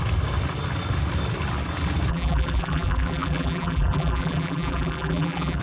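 Water pouring steadily from a wall spout into a swimming pool, a continuous splashing rush.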